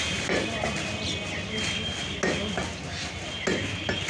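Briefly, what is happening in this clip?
Heavy meat cleaver chopping goat meat on a wooden tree-stump block.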